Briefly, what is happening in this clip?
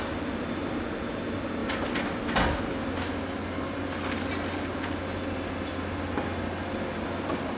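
Diesel engine of a Doosan tracked hydraulic excavator running steadily while its demolition grapple breaks up the building's masonry.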